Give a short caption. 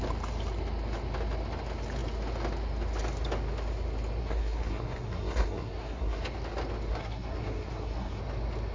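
Steady low rumble of a car heard from inside the cabin, with three faint knocks spread through it.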